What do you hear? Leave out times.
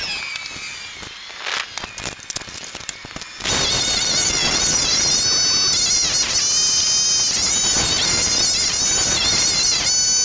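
Small petrol engines of a lawn mower and line trimmer, sped up into a high-pitched buzzing whine that rises and falls.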